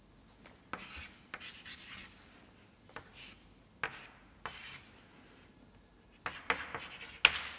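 Chalk writing on a blackboard: short, faint scratching strokes in irregular clusters, with the busiest and loudest strokes near the end.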